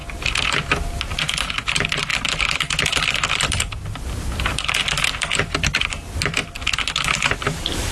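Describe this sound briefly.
Typing on a mechanical keyboard with brown (tactile) switches: quick runs of keystroke clicks with a few short pauses.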